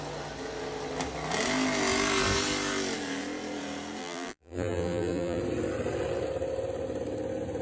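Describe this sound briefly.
MotoGP race bike engines running in the pit lane, the note held steady for stretches.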